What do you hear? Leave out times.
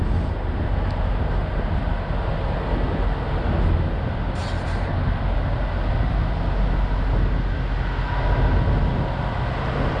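Steady low rumble of semi-truck engines idling, with a few short knocks.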